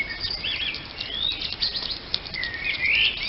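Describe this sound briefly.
A hedgehog eating from a dish, with faint wet smacking and crunching clicks as it chews, over almost continuous high, quick chirping calls and a steady background hiss.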